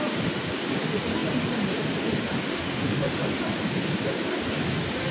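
Waterfall: a steady rush of falling water plunging into a pool, with a short pitched call right at the start.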